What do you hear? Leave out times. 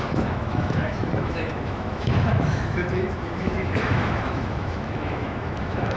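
Spikeball (roundnet) rally: a few sharp slaps of the ball being struck by hand and bouncing off the round net.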